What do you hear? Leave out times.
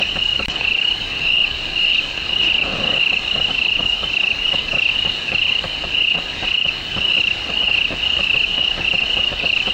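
Night insects chirping.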